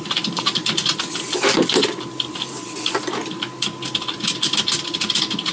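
Nylon paracord being handled and wrapped around fingers: soft rustling and many small irregular ticks as the cord slides over skin and itself, with a pair of louder knocks about two seconds in.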